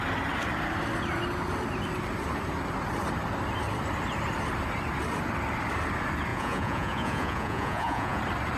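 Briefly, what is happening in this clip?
Compressed-air dryer-vent cleaning tool, a high-velocity reverse-spinning ball on an air hose, running inside a dryer vent duct to blow lint out: a steady rush of air.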